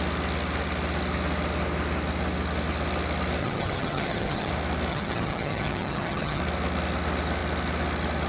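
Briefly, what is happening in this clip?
100 kW biogas generator set's gas engine running steadily, a constant low drone that does not change in pitch or level.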